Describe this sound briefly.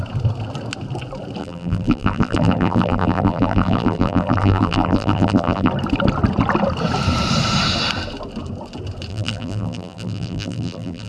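Scuba diver breathing through a regulator underwater.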